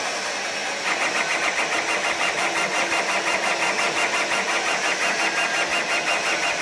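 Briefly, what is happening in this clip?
Four-head CO2 laser cutting machine running as it cuts clear acrylic sheet: a steady loud whir and hiss from the machine.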